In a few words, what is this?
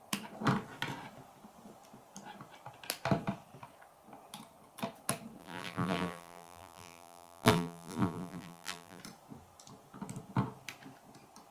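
plastic construction toy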